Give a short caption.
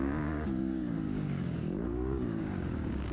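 Motocross bike engine heard close up from the bike, revving up through the gears and dropping back again and again as the rider accelerates, shifts and rolls off the throttle.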